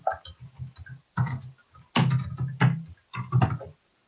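Computer keyboard typing: faint clusters of keystroke clicks coming in short bursts.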